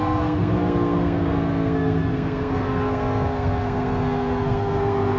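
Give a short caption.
Yamaha MT-10's crossplane inline-four (CP4) engine under way, heard from the rider's seat.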